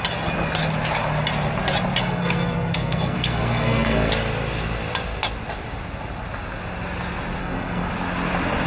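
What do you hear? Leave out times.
Stir-frying in a wok: a metal spatula scrapes and clinks against the wok as shrimp and squid sizzle over a gas burner. The clinks come in quick runs.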